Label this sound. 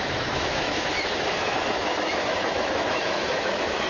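freight train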